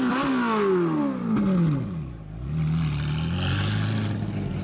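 Ferrari 458 Spider's 4.5-litre V8 through a Capristo exhaust, revved high and then falling away over about two seconds. Near the middle it briefly quietens, then the engine runs on at low revs with a small rise as the car pulls away.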